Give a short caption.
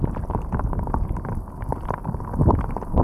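Gusty wind buffeting the microphone over shallow surf water, with irregular small splashes and sloshing around a hand holding a ladyfish in the water to release it.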